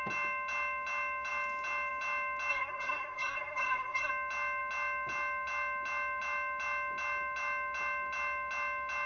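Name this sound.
crossing bell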